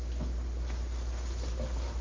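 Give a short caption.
Light clicks and knocks of kitchen utensils and cookware over a steady low hum.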